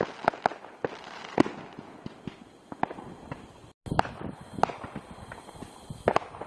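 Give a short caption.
Aerial fireworks going off in an irregular barrage of bangs and crackles.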